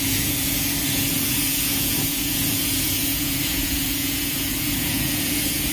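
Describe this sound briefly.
Compressed-air spray gun hissing steadily as it sprays polish onto wood, over a steady low hum.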